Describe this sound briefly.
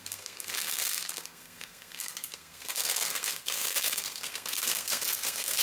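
Clear plastic packaging bags crinkling and rustling as they are handled and opened.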